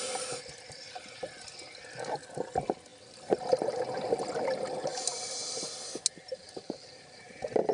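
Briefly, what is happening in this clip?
Scuba diver breathing through a regulator.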